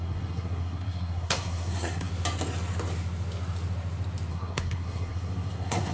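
Metal ladle scooping soup in an aluminium pot and tipping it into a bowl, with a few sharp clinks of metal against the pot and bowl, over a steady low hum.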